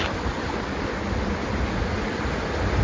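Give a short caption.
Mountain stream rushing steadily: an even wash of flowing water.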